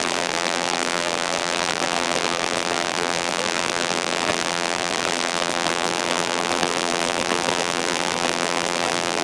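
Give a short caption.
The Yellowstone River's waterfall and whitewater make a steady, loud rushing roar of falling and churning water.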